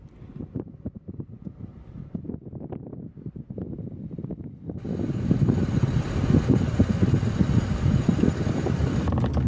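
Car cabin noise while driving. At first there is a low road rumble with small scattered knocks. About halfway through, it jumps abruptly to much louder, steady wind and road noise with a hiss, as if buffeting the microphone.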